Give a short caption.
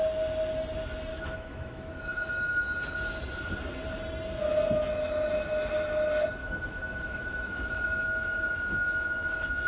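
Blackpool Centenary tram squealing as it runs, heard from inside the car. A loud, steady high squeal on two pitches fades and returns several times over the tram's running noise.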